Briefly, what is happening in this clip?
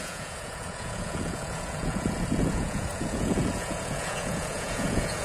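John Deere 5405 tractor's CRDi diesel engine running under load as it pulls a 16-disc harrow, with the rushing, scraping noise of the discs cutting dry soil.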